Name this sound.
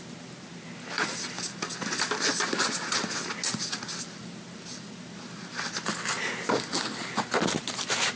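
handling noise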